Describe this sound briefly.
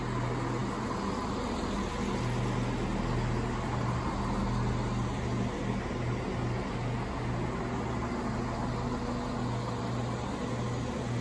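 Chiltern Railways Class 168 diesel multiple unit moving slowly past the platform, its underfloor diesel engines running with a steady low hum.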